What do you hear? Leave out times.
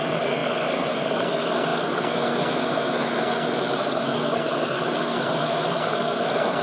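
Kretor 15-litre stainless-steel industrial tilting blender running, its motor driving the blade through a papaya-and-water mix in a swirling vortex.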